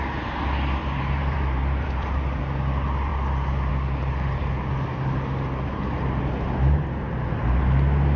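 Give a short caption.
Steady wind and rolling noise from an electric scooter riding over grass beside a road, with road traffic passing.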